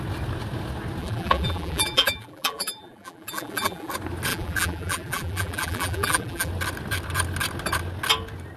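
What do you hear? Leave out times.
Socket ratchet clicking in a quick run of ticks while a rear shock absorber bolt is turned, over a low steady hum.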